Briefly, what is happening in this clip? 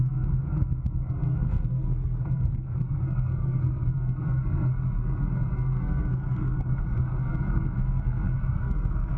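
Steady wind rush over the microphone of a camera mounted on a road bike moving at about 25 mph, heard as a constant low rumble.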